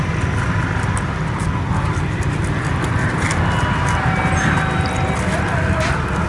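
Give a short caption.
Iced tea poured from a plastic bottle over crushed ice in a paper cup, with faint trickling and ice crackling. A steady low background rumble runs under it.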